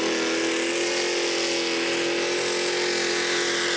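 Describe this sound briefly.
Modified pulling tractor's engine running at full throttle under load while dragging a weight sled: a loud, steady high-revving note.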